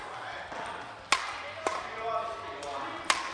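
Badminton racket strings striking a shuttlecock with sharp cracks in a large sports hall: five hits in four seconds, the two loudest about two seconds apart.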